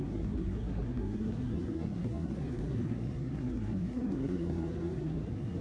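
Motorcycle under way at a steady pace: a loud, even low rumble of engine and road noise with no revving up or down.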